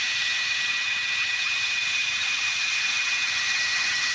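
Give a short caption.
Rolls-Royce Avon turbojets of two taxiing English Electric Lightnings: a steady high-pitched whine with several whistling tones.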